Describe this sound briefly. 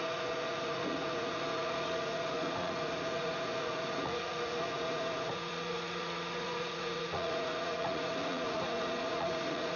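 Homemade 3D printer running a slow print: its stepper motors give a steady hum and whine made of several held tones that shift in pitch now and then as the head changes moves, with faint ticks.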